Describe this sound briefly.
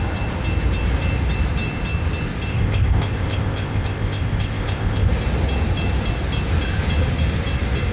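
Freight train of covered hopper cars rolling slowly past, a steady rumble of wheels on the rails.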